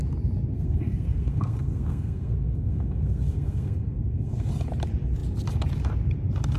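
Small clicks and taps of altar vessels and objects being handled on the altar table, mostly in the second half, over a steady low rumble.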